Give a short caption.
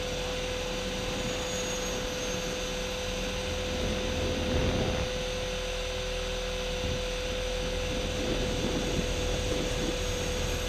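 Onboard audio of a model quadcopter in fast FPV flight: a loud, steady motor whine with heavy wind and vibration noise.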